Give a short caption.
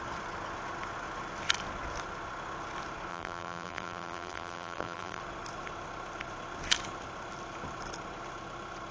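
Irregular sharp taps of a male common blackbird's bill pecking grain on a wooden bird table, close to the microphone, over a steady electrical hum.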